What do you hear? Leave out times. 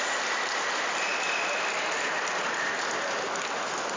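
Audience applauding steadily in a large sports hall, with a few shouts among the clapping.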